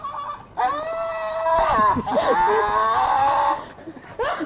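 Staffordshire bull terrier's high-pitched whining cry while it grips and hangs from a rope toy. It starts shortly after the start and runs about three seconds, with the pitch sliding up and down.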